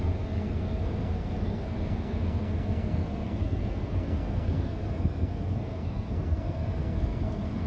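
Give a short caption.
A car driving slowly, heard from inside the cabin: a steady low rumble of engine and road noise with a faint constant hum.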